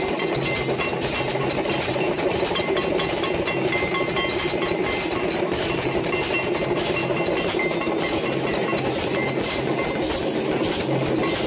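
Temple aarti bells: a brass hand bell ringing over the rapid, unbroken clanging of a metal gong plate struck with a stick.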